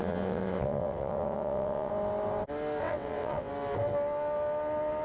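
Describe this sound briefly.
Kawasaki ZX-10R's inline-four engine heard on board at highway speed.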